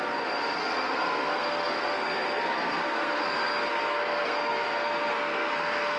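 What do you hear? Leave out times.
InterCity electric locomotive-hauled passenger train passing along the platform: a continuous rumble of the coaches' wheels on the rails, with a steady high-pitched squeal running over it.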